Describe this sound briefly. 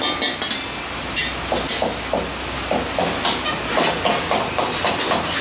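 Metal tongs clinking against steel wok lids and woks over the steady roar of gas burners and food sizzling in the woks.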